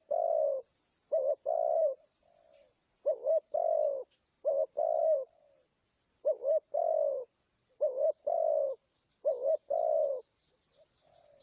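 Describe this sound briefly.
Spotted dove (tekukur) cooing over and over in short repeated coo phrases, a lure call for drawing wild doves, with a faint steady high-pitched tone behind it.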